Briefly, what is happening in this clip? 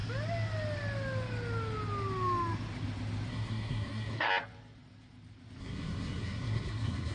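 Vintage police cars' engines running in a queued line.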